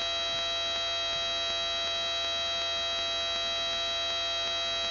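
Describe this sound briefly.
Steady electrical hum and whine made of several fixed high tones, unchanging throughout, with no crash, impact or other event sounds.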